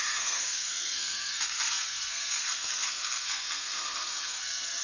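Handheld electric beard trimmer buzzing steadily as it runs over the beard on the cheek and jaw.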